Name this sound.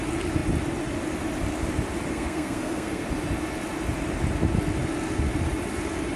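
ambient hum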